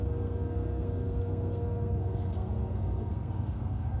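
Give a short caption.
Hanshin Railway commuter train running, heard from inside the carriage.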